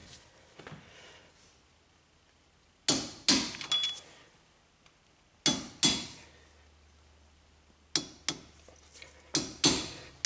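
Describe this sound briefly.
Socket wrench ratcheting in short bursts of sharp clicks, with pauses between, as the rear hub bolts are run down and torqued.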